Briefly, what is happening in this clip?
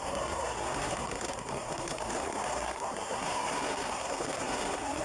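Motorcycle engine running steadily under way, heard from on board over a steady rush of wind and tyre noise on a gravel road. Many small knocks and rattles come through the whole time.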